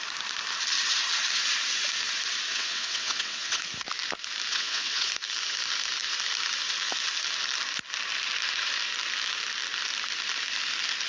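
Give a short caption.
Swollen, overflowing creek rushing past in flood.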